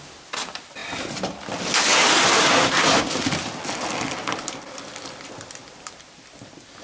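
Rustling of a fabric item being handled and spread out flat. It swells for a second or two, then fades, with scattered light knocks.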